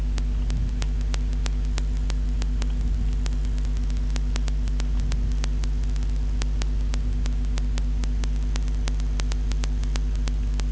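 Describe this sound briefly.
Steady electrical buzzing hum with static, broken by a quick stream of sharp irregular clicks.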